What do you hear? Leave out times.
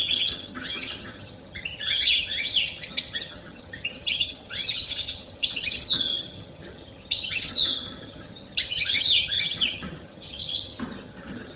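Balkan goldfinch (Carduelis carduelis balcanica) singing.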